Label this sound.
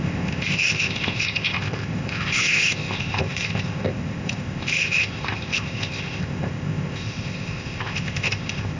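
fishing reel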